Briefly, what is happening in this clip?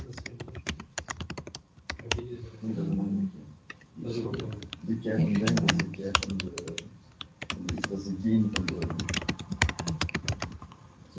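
Typing on a computer keyboard, with keystrokes in quick runs.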